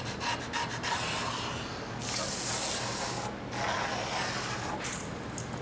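A pencil scratching on a walnut tabletop as a line is drawn along its edge, an uneven rubbing sound with a few light clicks in the first second. A low steady hum runs underneath.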